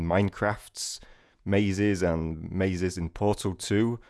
Speech > Solo speech
I'm half French half British, so that explains my accent. 2025 05 06 France.
Dare, Tascam, NT5, pseudonym, male, Rode, FR-AV2, Dare2025-07